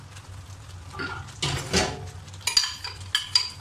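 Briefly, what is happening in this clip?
Ground onion and dried-chilli paste frying in oil in a wok, bubbling and sizzling as its water cooks off.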